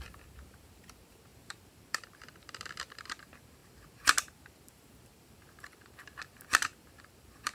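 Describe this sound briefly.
Handling of a plastic toy makeup palette: scattered sharp clicks and taps of the plastic case, and a few stretches of scraping as makeup is scraped out with a small plastic spatula.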